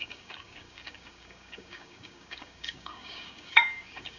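A person chewing a mouthful of food close to the microphone: faint, irregular wet mouth clicks and smacks, with one sharper click about three-quarters of the way through.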